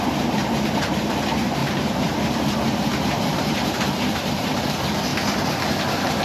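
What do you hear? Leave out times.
Belt-driven flour mill running steadily and grinding grain fed from its hopper, a continuous mechanical hum with a dense rattle.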